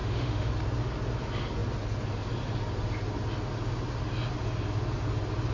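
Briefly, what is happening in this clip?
A steady low mechanical drone, even throughout, with faint light clicks and taps scattered over it.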